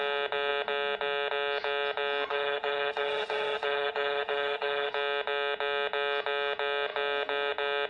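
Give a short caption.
Kintetsu in-station level crossing warning buzzer sounding its distinctive 'beh-beh' tone: a steady-pitched, reedy buzz pulsed rapidly and evenly, which signals a train approaching the crossing.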